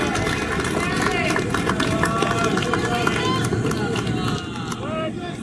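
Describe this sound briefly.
Many voices shouting and calling out across a baseball field, several at once, with scattered sharp claps.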